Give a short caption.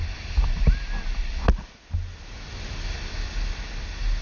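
Lake surf splashing and washing over a waterproof camera held at water level, with a steady low rumble of water and wind on the microphone. Several louder surges come as waves break over the camera.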